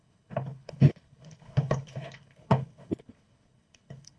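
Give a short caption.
Metal spoon stirring a wet, thickening slime mixture of PVA glue and borax water in a plastic bowl: a string of irregular sharp clicks and knocks as the spoon strikes and scrapes the bowl.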